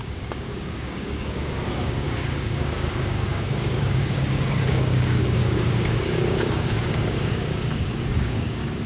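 A motor vehicle's engine rumbling, growing louder to a peak about halfway through and then easing off a little.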